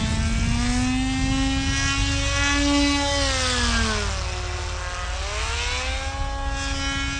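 Electric motor and propeller of a radio-controlled model paramotor (Peer XL ProUltralight drive) flying overhead: a steady buzzing hum whose pitch climbs slowly, dips in the middle, rises again and drops near the end.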